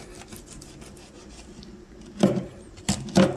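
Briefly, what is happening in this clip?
Knife scoring a scaled flounder on a wooden cutting board: faint slicing and rubbing as the blade draws through the skin and flesh, with a few short sharp knocks.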